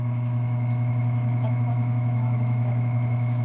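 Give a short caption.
Top-loading automatic washing machine spinning its tub: a loud, steady motor hum with a few fainter higher steady tones, the machine running again on its replaced controller board.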